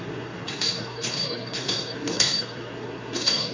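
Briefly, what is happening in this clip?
Security keypad being punched in to enter an access code: a string of irregularly spaced button presses, each with a short high beep, over a faint steady hum.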